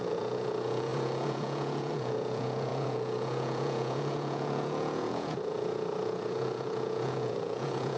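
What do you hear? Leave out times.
Dirt bike engine running while riding, its pitch rising and falling several times as the throttle opens and closes, recorded close up from a phone mounted on the front of the bike.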